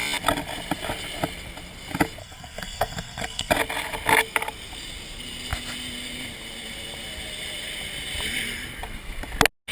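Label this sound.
ATV engine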